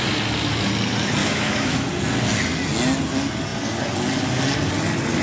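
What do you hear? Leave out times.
Engines of several demolition derby cars running and revving at once, their pitches rising and falling over one another.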